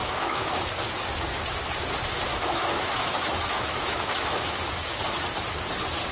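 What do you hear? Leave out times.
Heavy rain drumming on corrugated tin roofs: a dense, steady hiss packed with countless small drop strikes on the metal, swelling slightly now and then.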